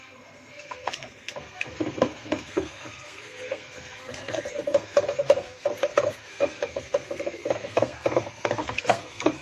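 Wooden hand churner (madhani) spun back and forth between the palms in a steel jug of lassi and gram flour, with many quick clicks and knocks of wood on steel and the liquid sloshing. It is whisking the besan into the lassi to make the kadhi base.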